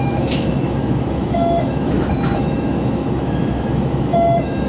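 Diesel railcar engine idling while the train stands at a station, a steady low rumble heard from inside the car. A brief hiss comes about half a second in, and two short high tones sound later.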